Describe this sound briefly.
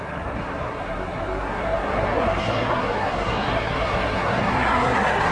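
Class 67 diesel locomotive, with its two-stroke V12 engine, hauling a train of passenger coaches past: a steady engine drone early on.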